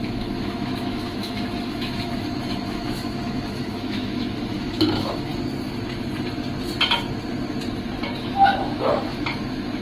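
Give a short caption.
Steady rushing noise of a pot of curry on a lit gas burner, with a few short knocks and scrapes of a wooden spatula against the stainless steel pot as it is stirred.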